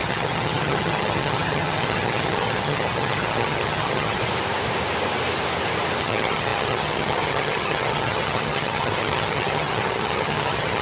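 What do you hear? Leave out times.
Heavy rain falling steadily: a dense, even hiss of drops on the lawn and plants.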